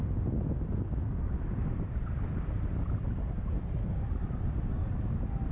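Wind buffeting the microphone of a bicycle-mounted action camera while riding at speed, a loud steady low rumble.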